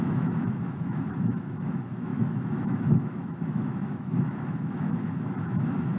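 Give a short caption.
Steady rumbling background noise, without speech, pitch or rhythm.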